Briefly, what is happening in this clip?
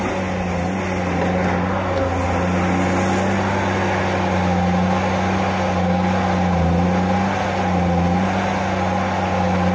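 Diesel engine of a Tigercat H822C tracked harvester running steadily under working load as the machine swings its boom, a constant drone whose pitch dips and rises slightly.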